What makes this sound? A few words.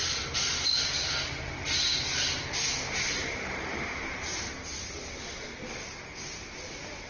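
compressed air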